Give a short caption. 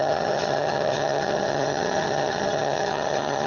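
Slipper edge-grinding machine running: its motor hums steadily while foam flip-flop soles are pressed against the spinning wheel, adding a rough grinding hiss that comes and goes as each sole is worked.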